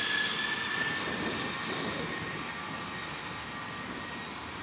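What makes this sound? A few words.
jet engine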